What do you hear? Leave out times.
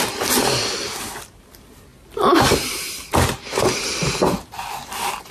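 Sniffling and unsteady breaths from someone tearing up, in several short bursts, mixed with the crinkle and rustle of cardboard packaging and a paper card being handled.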